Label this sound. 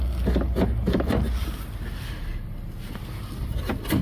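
car door handle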